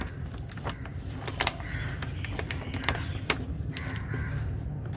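Plastic pouch of dog chew sticks crinkling and rustling as a hand reaches in among the treats, with many sharp crackles of the packaging.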